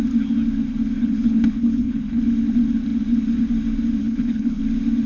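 Outboard motor running at a steady speed, pushing the boat along with a constant low drone, heard from inside the boat's canvas enclosure.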